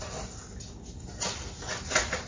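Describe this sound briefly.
Intermittent scraping with light clicks and knocks.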